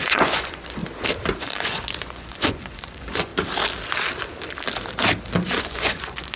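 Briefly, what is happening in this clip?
Hands kneading and stretching a big lump of thick glossy slime mixed with clay and glitter, giving a run of irregular sticky crackles and clicks.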